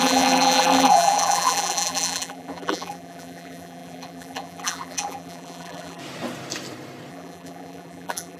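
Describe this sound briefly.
A wood lathe's motor runs with a steady whine while sandpaper rubs against the spinning wooden vase, a rough hiss over the motor tone.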